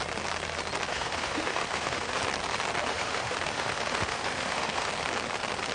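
Steady rain, a dense even hiss with fine patter.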